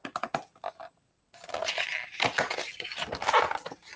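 Pages of a hardcover picture book being handled and turned, paper rustling and crinkling: a few light clicks in the first second, then a denser rustle from about one and a half seconds in.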